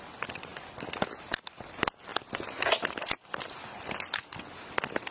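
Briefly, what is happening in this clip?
Footsteps and uniform rustle picked up by a police body-worn camera as the officer walks on concrete: irregular clicks, scuffs and crinkling rubbing against the microphone.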